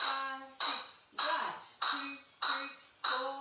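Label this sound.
castanets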